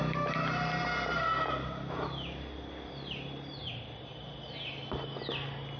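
A bird calling faintly: a run of short, falling chirps, about one every half second, beginning about two seconds in.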